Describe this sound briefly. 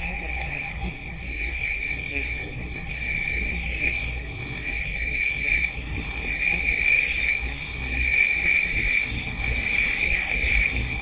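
Chorus of insects.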